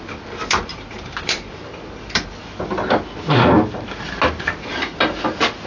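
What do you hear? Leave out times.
A small knife cutting chips from the wooden shoulder of a walking-stick shank around its dowel: a run of sharp, irregular clicks as the blade bites into the wood.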